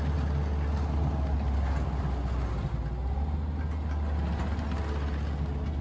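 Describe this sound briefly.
Takeuchi TL140 compact track loader's diesel engine running steadily as the machine drives and turns. The sound grows louder.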